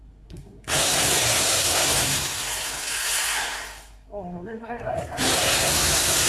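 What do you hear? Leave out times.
Corded electric drill boring holes through aluminium strips on a wooden block.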